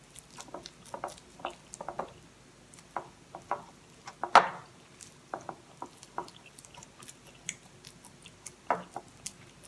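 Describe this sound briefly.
Metal fork mashing ripe bananas on a ceramic plate: irregular taps and scrapes of the tines against the plate.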